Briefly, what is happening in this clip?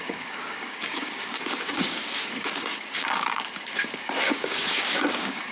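Hands handling and opening a cardboard box: irregular rustling, scraping and tapping of cardboard, with several sharp knocks.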